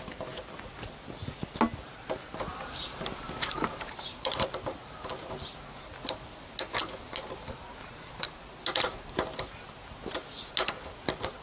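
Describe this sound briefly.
Scattered small metallic clicks and clinks of a nut being threaded onto a crash-bar bracket bolt and turned with a socket tool.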